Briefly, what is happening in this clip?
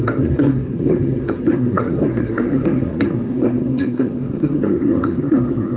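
Close-up chewing of a dry, powdery chocolate sweet with the mouth closed.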